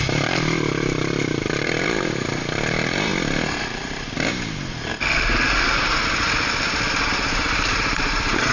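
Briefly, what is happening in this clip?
Enduro dirt bike engine.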